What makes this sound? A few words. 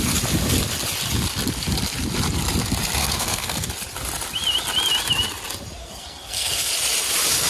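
rustling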